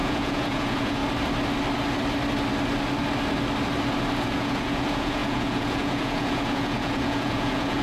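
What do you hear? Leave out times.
A steady mechanical hum with a constant low tone and an even hiss, unchanging throughout.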